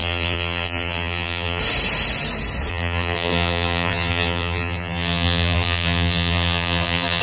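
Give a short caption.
Oxy-fuel cutting torch hissing steadily as it cuts through the steel plate of an excavator boom.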